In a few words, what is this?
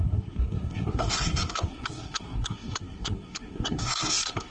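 clicks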